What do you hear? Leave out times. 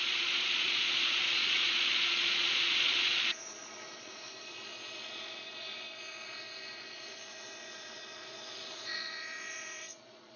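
Sliding table panel saw running with a steady blade whine, ripping a timber board in several passes, with hissing noisier stretches while the blade is in the wood.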